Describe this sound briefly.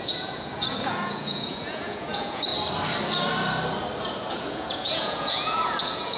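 A basketball bouncing on the court floor, with scattered knocks through the play, over the steady chatter of a large crowd and players' voices echoing in a big covered court.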